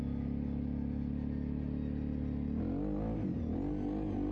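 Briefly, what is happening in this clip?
A fully rebuilt Kawasaki KFX 700 ATV's V-twin engine running at low speed.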